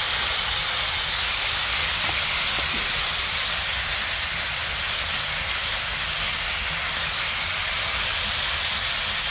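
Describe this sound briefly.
Beef striploin searing in butter in a hot cast-iron skillet: a steady, even sizzle of fat and juices spitting in the pan.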